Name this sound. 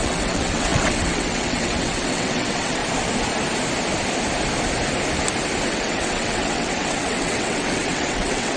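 river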